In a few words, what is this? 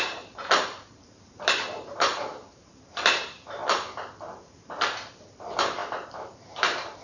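breathing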